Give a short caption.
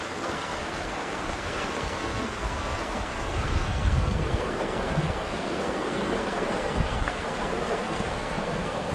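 Shallow mountain river rushing steadily over rocks.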